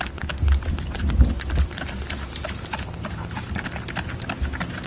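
A young kitten sucking milk from a feeding bottle's teat, making a quick run of small wet clicks and smacks. A low rumble runs under the first couple of seconds.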